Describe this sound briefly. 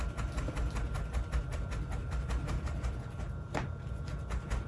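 A folding hand fan waved quickly back and forth: soft, rapid, evenly repeating swishes of moving air.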